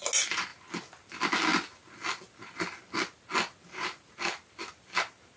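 Mouth chewing Smith's Double Crunch potato chips: a steady run of crisp crunches, about two to three a second, faint.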